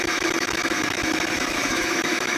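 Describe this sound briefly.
Combine harvester running while cutting corn, heard from inside its closed cab: a steady mechanical hum with a few faint steady tones.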